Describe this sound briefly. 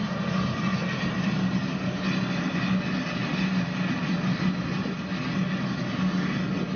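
Steady low drone of a trailer-mounted glassblowing furnace running.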